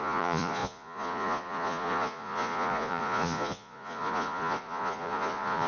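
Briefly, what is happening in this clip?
1914 Economy model D hit-and-miss gas engine running and driving a belted machine through a flat belt.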